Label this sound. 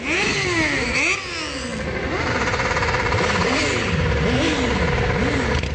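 motorcycle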